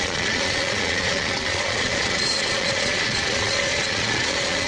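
High-speed hand-held rotary porting tool with a long pointed burr running steadily, a continuous high whine, as it grinds out a port of a Yamaha Jupiter Z's aluminium cylinder head.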